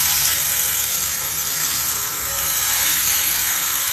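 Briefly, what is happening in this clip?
Whole fish shallow-frying in hot oil in a flat iron pan: a steady sizzle of the oil as the fish are turned over with a spatula.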